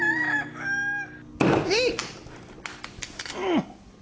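Chickens calling: a rooster crowing, held and then falling in pitch, followed by a loud squawk at about two seconds and a short falling call near the end.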